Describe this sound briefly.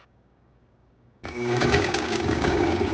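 Frozen fruit chunks clattering into a blender jar.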